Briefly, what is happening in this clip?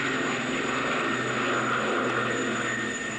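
Avro Shackleton's four Rolls-Royce Griffon piston engines with contra-rotating propellers, a steady drone as the aircraft flies by overhead.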